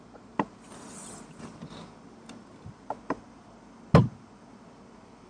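A few faint clicks and one louder knock about four seconds in, over quiet room tone: desk and mouse handling noises at a computer.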